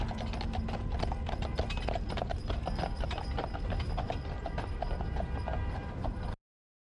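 A pair of horses pulling a hearse carriage, their hooves clip-clopping on a paved street in many quick, overlapping strikes over a steady low rumble. The sound cuts off suddenly near the end.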